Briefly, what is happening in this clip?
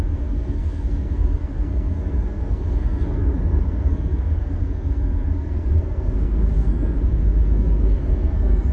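Road noise inside a moving car on a rain-wet road.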